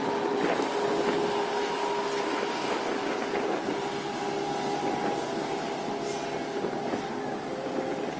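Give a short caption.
5 HP Suzuki outboard motor running at speed, a steady engine tone, with wind noise on the microphone.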